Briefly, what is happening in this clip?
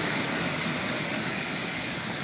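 Steam locomotive LNER A1 Pacific 60163 Tornado coasting slowly into the station with a steady hiss of steam.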